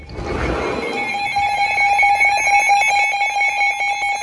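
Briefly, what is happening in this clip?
Several Midland and Reecom weather alert radios sounding their alarms together for a flash flood warning.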